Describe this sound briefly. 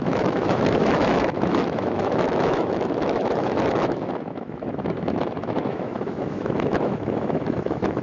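Muddy floodwater rushing down a swollen ravine and through a road culvert, a steady rush of water, with gusts of wind on the microphone.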